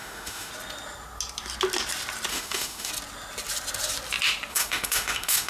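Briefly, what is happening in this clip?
Light clicks and knocks of hard plastic being handled: a couple of single clicks early on.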